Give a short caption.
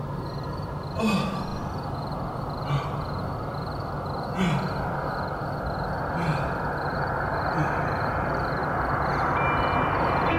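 A person sighing and quietly sobbing: about ten short, breathy catches with a falling pitch, spaced irregularly, over a faint steady hum.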